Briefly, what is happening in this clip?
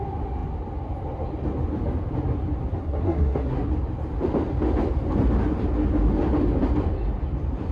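Running noise heard inside a JR East E231-500 series motor car with a Mitsubishi IGBT VVVF drive, under way: a steady rumble of wheels on rail with a hum from the traction motors. Clicks from wheels crossing rail joints come through, and the noise grows louder in stretches.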